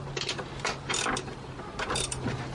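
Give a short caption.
Hand socket ratchet clicking in irregular runs while undoing the 10 mm bolts that hold the throttle body to the intake manifold.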